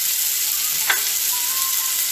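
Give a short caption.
Steaks, onions and asparagus sizzling steadily on a hot griddle pan.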